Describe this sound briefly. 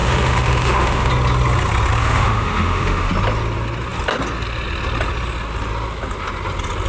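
JCB 3DX backhoe loader's diesel engine running and revving up and down under load as it scoops and loads soil, with a few knocks of the bucket and soil.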